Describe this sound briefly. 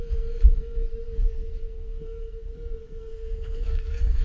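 Snowboard sliding and scraping over packed snow, with wind buffeting the body-mounted camera's microphone as a heavy rumble.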